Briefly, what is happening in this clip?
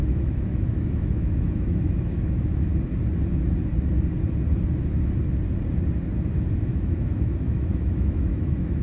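Steady low rumble of a Boeing 787-8 airliner in flight on approach, engine and airflow noise as heard inside the passenger cabin.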